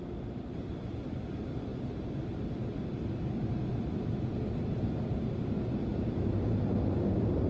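Automatic car wash equipment working around the car, heard from inside the closed cabin: a steady, low rushing noise that slowly grows louder.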